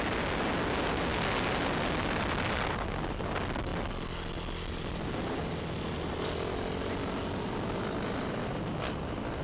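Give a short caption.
Loud, steady wind and road noise on a camera mounted outside a moving car, with engine noise underneath.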